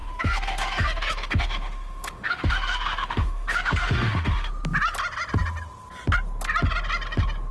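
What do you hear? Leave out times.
Wild turkeys gobbling loudly again and again, one rattling gobble after another.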